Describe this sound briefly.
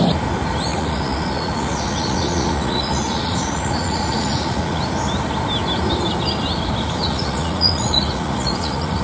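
Small songbirds chirping and twittering in rapid, high, dense calls over a steady low hum.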